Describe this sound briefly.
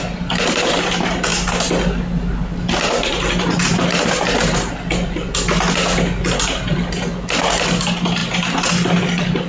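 Computer keyboard typing in fast runs of keystrokes.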